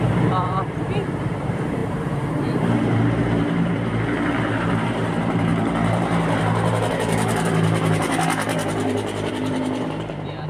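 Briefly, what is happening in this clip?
A running engine.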